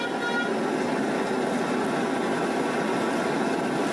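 A vehicle horn gives two short beeps right at the start, over a steady din of street traffic. Battered fish sizzles as it is dropped into hot oil in a wok.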